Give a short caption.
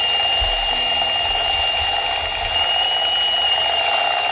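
Xenon CDRS1845 18 V cordless reciprocating saw running with no blade fitted, a steady motor whine with the rattle of the reciprocating drive.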